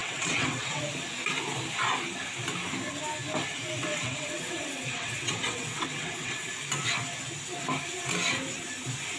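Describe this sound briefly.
A metal spatula scrapes and knocks irregularly against a metal kadhai while stirring potatoes, peas and cauliflower frying with spices. Under it runs a steady sizzle from the pan.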